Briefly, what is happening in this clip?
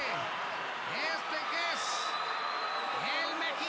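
Wrestling arena crowd shouting and chanting without a break, with repeated dull thuds of bodies and hands hitting the ring canvas.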